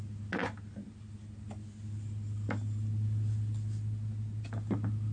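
Steady low hum with a sharp click about half a second in and a few fainter clicks later on.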